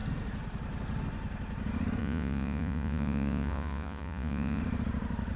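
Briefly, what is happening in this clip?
Motorcycle engine idling with a steady low rumble that swells louder several times, over the even rush of a shallow stream.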